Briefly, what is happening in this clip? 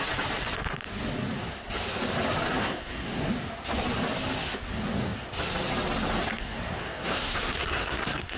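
Carpet extraction wand hissing as it sprays and sucks up water in repeated strokes.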